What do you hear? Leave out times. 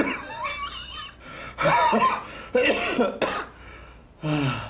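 A sick man coughing and groaning in distress, in four bouts.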